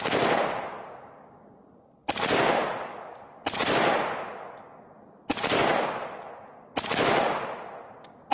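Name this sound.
rifle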